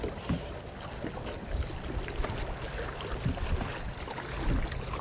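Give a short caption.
Small waves lapping against a small boat's hull.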